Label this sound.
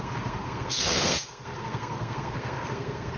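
compressed air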